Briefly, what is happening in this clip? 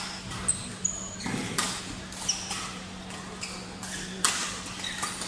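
Badminton doubles rally: rackets striking the shuttlecock in sharp cracks.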